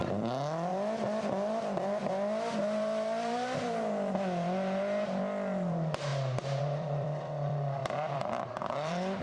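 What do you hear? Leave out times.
Rally cars passing at speed one after another, engines revving hard and dropping in pitch at each gear change or lift, with tyre noise from the road surface.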